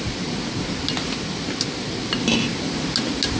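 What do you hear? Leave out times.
Light, irregular clinks and taps of a spoon, a ceramic bowl and large glass jars as blackberries are spooned into the jars, a dozen or so over the stretch.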